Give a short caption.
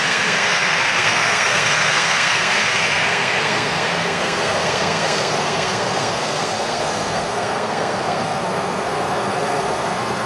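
Boeing 737-400's twin CFM56-3 turbofans running at low taxi power as the jet rolls slowly past, a steady jet rush with a high whine. The level stays fairly even, with no takeoff spool-up.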